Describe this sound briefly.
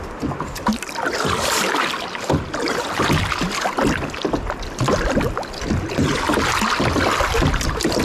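Double-bladed kayak paddle dipping and pulling through the water in repeated strokes, with water splashing and sloshing against the plastic hull, over a low rumble of wind on the microphone.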